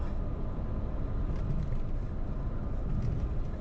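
Heavy truck cruising on the expressway, heard from inside the cab: a steady low drone of engine and road noise.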